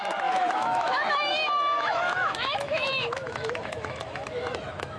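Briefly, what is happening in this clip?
A short, high whistle blast.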